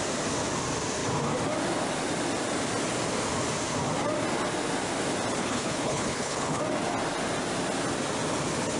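Concept2 indoor rower's flywheel fan whooshing steadily as it is rowed, swelling with each drive about every two and a half seconds.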